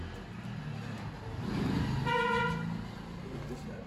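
A vehicle horn gives one short, steady toot a little over two seconds in, over the low rumble of passing road traffic.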